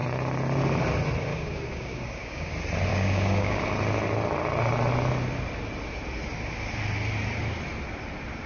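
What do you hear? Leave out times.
Scania 164L 480's V8 on an open exhaust pipe pulling away under load. The revs climb and drop through several gear changes as it accelerates past.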